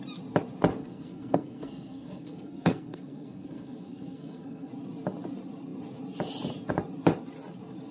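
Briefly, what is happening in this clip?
Banana bread batter being mixed by hand in a stainless steel bowl: soft squelching with scattered knocks and clinks against the metal bowl, over a steady low hum.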